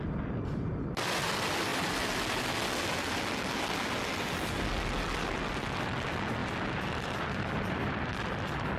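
Missile rocket motors at launch: a low rumble that switches suddenly about a second in to a loud, steady roar, with a crackle coming through in the last seconds.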